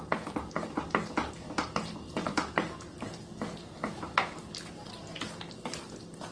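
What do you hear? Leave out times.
Metal spoon clicking and scraping against a steel kadai as tomatoes are mashed and fried.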